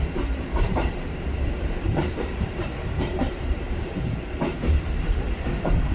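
Kushiro Shitsugen Norokko sightseeing train running, heard from inside a passenger car: a steady low rumble with irregular clacks of the wheels over the rail joints.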